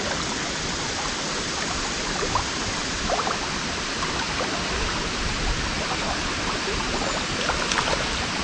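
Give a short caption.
Small river flowing steadily past logs and banks: an even rush of running water with scattered small ticks and splashes.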